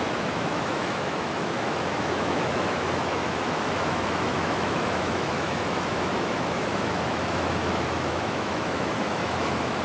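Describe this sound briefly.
Ocean surf breaking over a rocky shore: an even, unbroken wash of noise with no single wave crash standing out.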